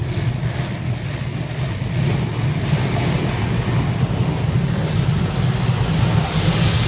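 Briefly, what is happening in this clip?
Wesumat soft-wash car wash brushes turning against the car's glass and bodywork, heard from inside the cabin: a steady swishing wash of brushes and water over a low hum.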